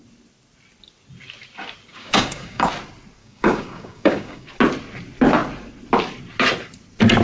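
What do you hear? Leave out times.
A quick run of loud knocks on a heavy door.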